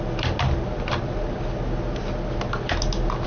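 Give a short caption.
Computer keyboard keys clicking as Blender shortcuts are pressed: scattered single clicks.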